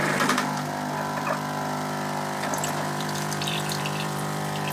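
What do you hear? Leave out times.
Bosch Tassimo pod coffee machine brewing: a watery hiss.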